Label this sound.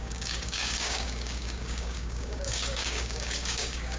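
card pack wrapper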